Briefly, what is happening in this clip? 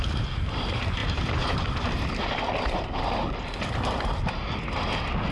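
Wind buffeting the camera microphone while a mountain bike rolls fast down a dirt and rock trail, the tyres crunching and the bike rattling and knocking over bumps.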